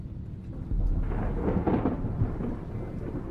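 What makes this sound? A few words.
thunder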